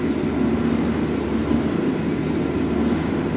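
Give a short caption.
A steady machine drone that holds an even level throughout.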